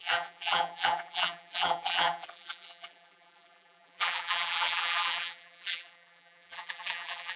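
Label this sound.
knife chopping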